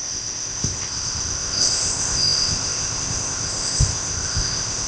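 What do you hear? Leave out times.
Insect chorus trilling steadily in one high continuous tone, over a low rumble of wind on the microphone.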